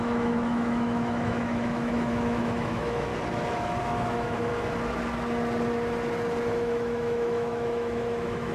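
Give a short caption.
LORAM rail grinding train rolling slowly past at close range, its diesel power cars running with a loud, steady hum and a few held tones.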